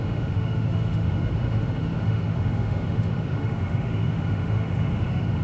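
Tractor engine running steadily under load as it pulls a two-row rolling cultivator through sweet potato rows, with faint steady higher-pitched whines over it.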